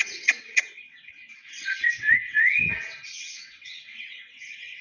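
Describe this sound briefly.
Alexandrine parakeet chattering softly with chirps and clicks.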